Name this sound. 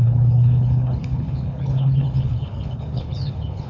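outdoor ambience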